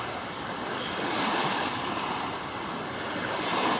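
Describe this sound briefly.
Small waves washing on open water.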